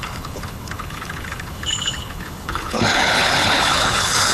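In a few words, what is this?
bite bell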